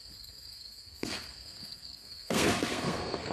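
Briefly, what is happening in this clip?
KS1118 fireworks cake firing.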